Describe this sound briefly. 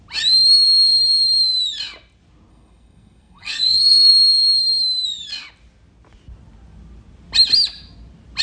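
Wooden Brazilian teal call (Maurilio Coelho pio) blown to imitate the duck.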